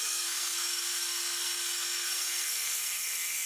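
Angle grinder running steadily at one pitch, its cutting disc grinding through the brass body of a bottle-type automatic air vent.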